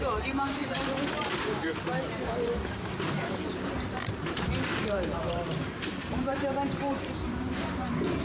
On the main street of the village during the annual city summer flee market in the early evening. The streets are closed for the traffic. The sounds of people packing their stands.
soundmap nrw - social ambiences and topographic field recordings
9 September 2012, ~18:00